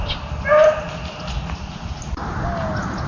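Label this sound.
hound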